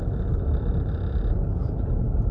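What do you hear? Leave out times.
A car driving along a town street, heard from inside the cabin.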